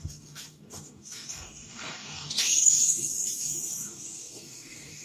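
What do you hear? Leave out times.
Water running from a newly fitted single-lever basin mixer tap into a ceramic wash basin.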